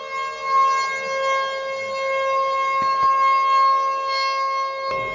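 Outdoor tornado warning siren sounding very close by: one steady pitched tone that swells and fades in loudness, sounding for a tornado warning.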